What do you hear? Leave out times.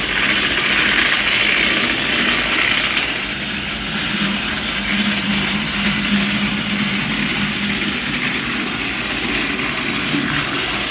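Battery-powered Plarail TS-03 Henry toy train running laps of a plastic track: a steady small-motor whir with wheels rattling on the track.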